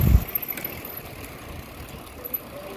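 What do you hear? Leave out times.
A large pack of mountain bikes rolling past on asphalt, tyres and drivetrains whirring.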